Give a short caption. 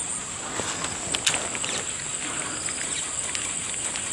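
Steady high-pitched insect drone from the vegetation.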